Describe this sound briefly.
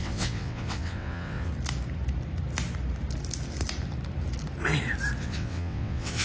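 Wax-paper wrapper of a trading-card pack being peeled and torn open by hand, with a run of irregular sharp crackles and small tears as a stubborn glued seal gives way.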